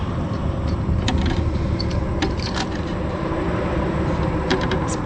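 Scattered small clicks and knocks as a hooked bass is unhooked with pliers over a plastic kayak deck, against a steady low rumble.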